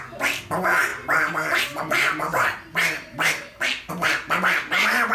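Voices singing a tune in short, nasal, repeated 'wa' syllables instead of words, about three a second, unaccompanied.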